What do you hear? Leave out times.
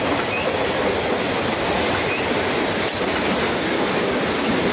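Freight cars of a passing Norfolk Southern freight train rolling by close up: a steady loud rumble and rattle of steel wheels on rail, with occasional brief high wheel squeals.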